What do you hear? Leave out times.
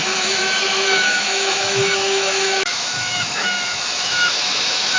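Electric plunge router running at a steady high whine with a hiss of cutting as its bit surfaces a wooden slab. The pitch of the whine jumps abruptly several times.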